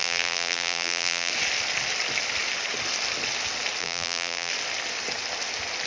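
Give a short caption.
Chopped onions, ginger and garlic sizzling steadily in hot mustard oil in a kadai as they are stirred with a wooden spatula.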